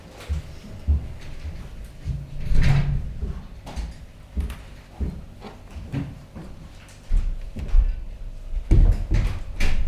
Unnamed Road, Dorchester, UK - New Barn Morning Meditation Pt3
This upload captures the end of the morning sitting, the bells sounding to invite participants to stand, bow and leave the room together. Participants are in noble silence as they leave (a period of silence lasting from the evening sitting meditation at 8.30pm to breakfast at 8.30am). (Sennheiser 8020s either side of a Jecklin Disk on a SD MixPre6)
October 2017